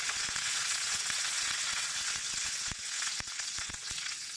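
Fresh curry leaves sizzling hard in hot sesame oil in a kadai as the tempering is done, with many sharp crackles and pops in the hiss. The sizzle eases a little after about three seconds.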